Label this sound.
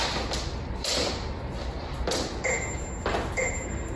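taps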